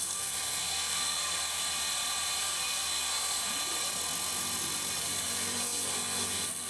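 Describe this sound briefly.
Automatic wooden nail stick making machine running steadily, its motors and rotating cutter heads shaping wooden sticks with a constant multi-toned hum and whine. A high hiss glides down in pitch several times over the run.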